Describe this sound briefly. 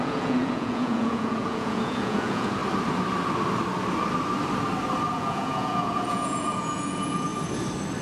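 Alstom NS-93 rubber-tyred metro train arriving and braking into a station: a steady rumble with a motor whine that falls steadily in pitch as it slows.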